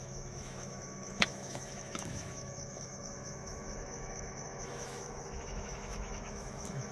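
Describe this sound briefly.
Insects chirring in a steady, high, rapidly pulsing trill.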